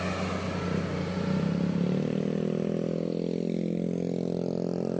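Mitsubishi cargo truck's diesel engine passing close by with tyre and road noise, then settling into a steady engine drone whose pitch sinks slightly as the truck draws away.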